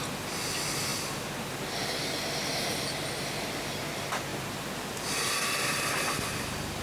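Soft breaths drawn in and let out through the nose over a glass of ale as it is smelled and sipped, in several slow stretches, with a single small click about four seconds in.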